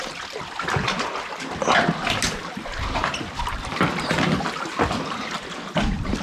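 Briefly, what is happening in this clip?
Water trickling and dripping as a trotline is pulled hand over hand from a boat, with many small knocks and clicks.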